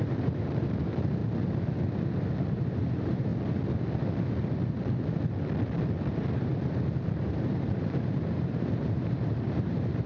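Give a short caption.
Honda VFR750 motorcycle's V4 engine running at a steady cruise, mixed with constant wind rush on the microphone.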